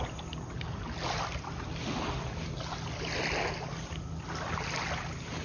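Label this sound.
water lapping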